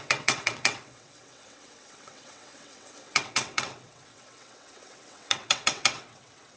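A wooden spoon knocks against the side of a metal saucepan of boiling soup, in three quick runs of four or five knocks with a short metallic ring. The soup bubbles steadily underneath.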